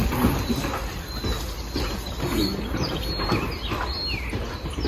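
Outdoor ambience: a steady low rumble with a few short bird chirps now and then.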